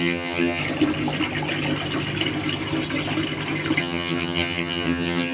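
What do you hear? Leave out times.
Steady running, trickling water, with a low steady hum underneath, as of water recirculating through a small hydroponic tower.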